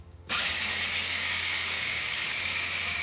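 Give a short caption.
Food processor motor running steadily as it grinds roasted peanuts, sugar and oil, the nuts breaking down from crumbs into a paste.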